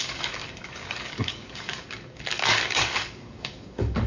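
Handling and rummaging noises: scattered light clicks and knocks, with a louder crinkling rustle about two and a half seconds in.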